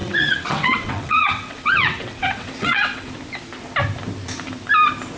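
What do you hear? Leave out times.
Young Schnauzer puppies squeaking and whimpering.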